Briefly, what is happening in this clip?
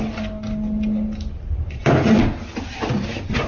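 Cardboard shipping box being opened by hand.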